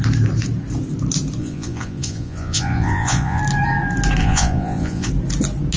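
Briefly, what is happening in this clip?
Fingernails clicking and scratching at the clear plastic protective film on a smartwatch case, with light crinkling of the film as it is worked loose.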